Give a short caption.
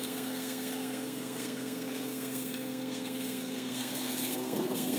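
A steady, low-pitched machine hum.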